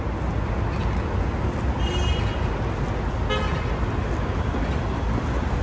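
Steady outdoor traffic rumble, with two short horn-like toots: a high-pitched one about two seconds in and a lower one about three and a half seconds in.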